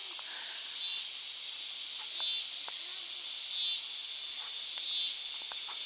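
Evening insect chorus of crickets and katydids: a steady high buzzing, with a louder pulsed call repeating about every second and a half. The sound cuts off suddenly about six seconds in.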